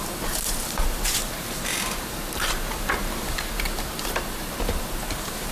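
Cardboard trading-card hobby box being opened by hand and its mini boxes pulled out and set down on the table: a string of faint, irregular light clicks and taps, with a sharper knock near the end.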